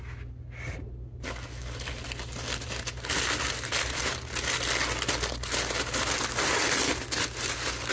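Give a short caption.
Packaging being handled: light taps and scrapes of a cardboard gift box.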